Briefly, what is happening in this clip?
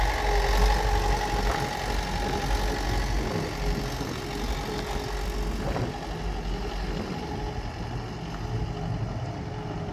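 John Deere commercial wide-area mower's engine running steadily.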